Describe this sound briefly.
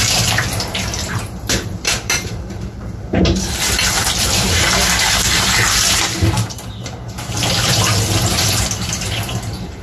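Kitchen tap running into a sink while sliced cabbage is rinsed under it; the water stops and starts a few times, with a few knocks against the sink.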